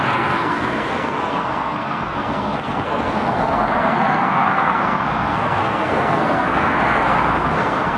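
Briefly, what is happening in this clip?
Jet engine roar of a Boeing 777-300ER's GE90 engines as the airliner rolls out along the runway after landing: a steady rushing roar that swells and eases slowly.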